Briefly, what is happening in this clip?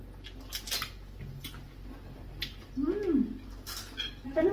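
Scattered clinks and taps of cutlery on plates during a meal at the table.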